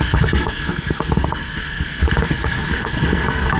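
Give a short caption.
Mountain bike rolling fast over a rough gravel and dirt track, rattling with frequent irregular knocks as it jolts over the stones.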